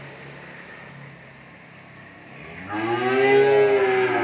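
A cow lowing: one long, low moo that starts a little past halfway and is still going at the end.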